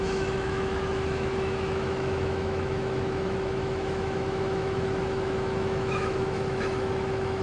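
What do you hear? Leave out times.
Heavy mining machinery at a loading face, a BelAZ 75710 dump truck and a P&H electric mining shovel, running with a steady hum and a constant tone.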